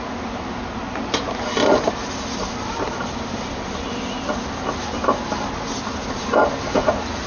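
A white cloth rubbing and wiping inside a stainless steel pot over its textured bottom, to check for leftover polishing compound. A few brief clicks break in, the loudest about two-thirds of the way through.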